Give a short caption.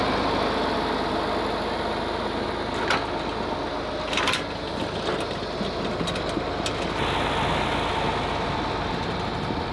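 John Deere 4020 tractor's six-cylinder diesel engine running steadily at low speed while towing.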